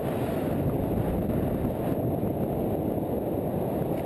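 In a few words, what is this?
wind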